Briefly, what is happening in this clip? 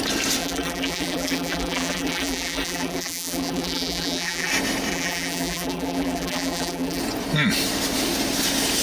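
A man eating a slice of pizza: soft chewing, plus small handling noises from the slice and the cardboard pizza box, over a steady low hum inside a car.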